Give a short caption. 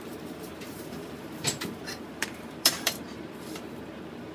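Cooking utensils knocking against a frying pan: about seven sharp clicks at uneven spacing, over a faint steady background.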